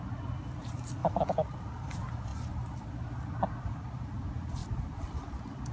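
Buckeye hens clucking: a quick run of about four clucks about a second in, then a single cluck a couple of seconds later, over a low steady rumble.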